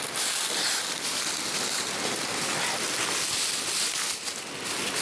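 Dry fallen leaves rustling and crackling continuously with many small crunches, as a dog shifts and chews a stick in the leaf litter and someone steps through it.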